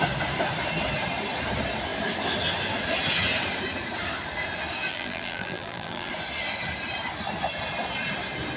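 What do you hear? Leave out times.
A freight container train rolling past: steady wheel-on-rail rumble and clatter that swells and eases as the wagons go by, with a faint high metallic whine from the wheels.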